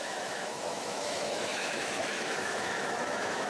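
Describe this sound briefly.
JR Central 313-series two-car electric train rolling along the platform as it pulls in and slows: a steady rumble of wheels on rail with a high whine running through it.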